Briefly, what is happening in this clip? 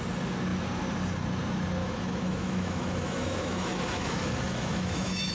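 Diesel multiple-unit trains at a platform.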